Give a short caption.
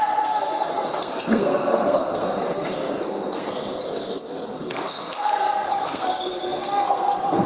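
A pelota ball being struck and smacking off the walls and floor of an indoor court, a series of sharp impacts echoing in the hall.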